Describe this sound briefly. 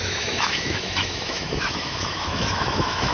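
Pomeranians walking on a concrete sidewalk: light, irregular clicking of their claws and leash hardware.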